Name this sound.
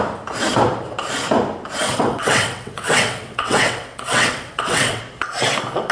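file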